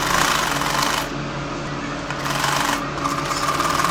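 Sewing machine stitching fabric in spurts: it stops for about a second a little over a second in, and briefly again about three seconds in.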